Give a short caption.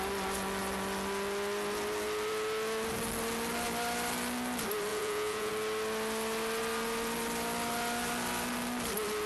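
Renault Clio Mk3 Cup race car's four-cylinder engine, heard from inside the cabin, pulling hard at full throttle. Its pitch climbs steadily through the gears.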